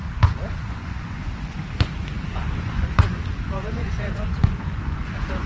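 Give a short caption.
Volleyball being struck by hand.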